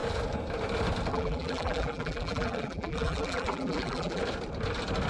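A sailboat's engine running steadily with a constant hum as the boat motors slowly ahead up to its anchor, under heavy wind noise on the microphone.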